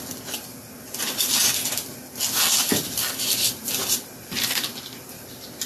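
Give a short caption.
Stiff coconut palm leaf strips rustling and crackling in the hands as they are bent into loops and worked into floral foam, in a string of short, irregular bursts.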